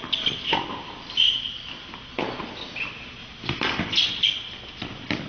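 Tennis rally on a hard court: a series of sharp pops as the ball is struck by racket strings and bounces off the court surface, with short high squeaks between the hits.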